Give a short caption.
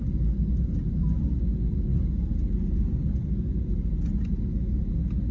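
Steady low rumble inside an airliner cabin while taxiing after landing: the jet engines at idle and the wheels rolling over the taxiway, with a faint steady hum above the rumble.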